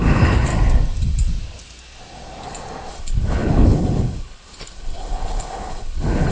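Breathing close to the microphone: three slow breaths about three seconds apart, with a few faint mouse clicks between them.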